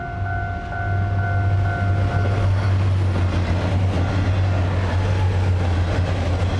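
Level-crossing warning signal dinging in steady pulses, about two a second, as a six-car DR3000 diesel multiple unit approaches. From about two and a half seconds in, the train's passing takes over: wheels clattering over the rails and a low diesel hum, which cover the signal.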